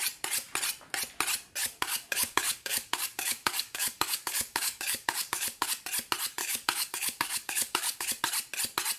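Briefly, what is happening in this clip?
A kitchen knife being sharpened.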